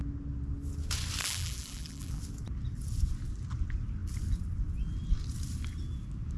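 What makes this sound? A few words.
golf shot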